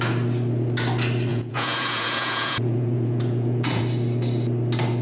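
Espresso machine being worked: a steady low hum, light knocks and rubbing as the portafilter is wiped with a cloth, and a short hiss from the machine, just under a second long, about one and a half seconds in.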